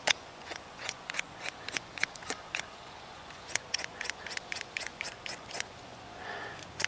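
Victorinox Venture Pro knife blade whittling a thin branch, tapering one end: a string of short, sharp shaving cuts, a few a second, with a brief pause around the middle.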